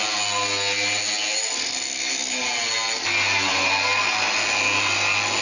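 Angle grinder running with its disc against an aluminium casting, grinding a weld groove into a cracked spot to prepare it for repair welding.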